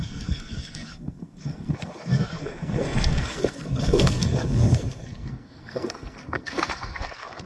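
Water splashing beside a bass boat as a hooked bass is fought at the surface, with wind rumbling on the microphone in uneven gusts.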